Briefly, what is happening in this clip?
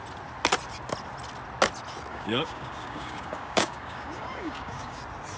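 Skateboard wheels rolling steadily over concrete, with several sharp clacks.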